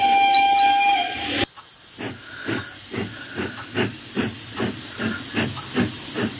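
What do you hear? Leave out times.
Compressed air hissing through a leaking brass steam-whistle push valve on a workshop airline.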